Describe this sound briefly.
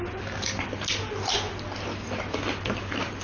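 Close-up chewing and biting sounds of a person eating rice, chickpeas and raw cucumber by hand, with irregular wet clicks, smacks and crunchy bites, over a steady low hum.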